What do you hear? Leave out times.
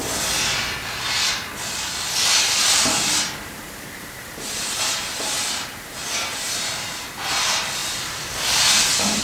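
Freehand drawing on a sheet-metal panel.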